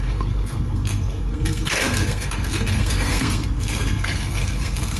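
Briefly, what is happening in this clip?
Food sizzling and crackling in a covered frying pan on a gas stove.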